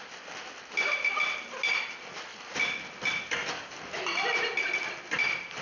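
Table percussion played on dishes and utensils: a loose rhythm of sharp clinking hits, many ringing briefly with the same high tone.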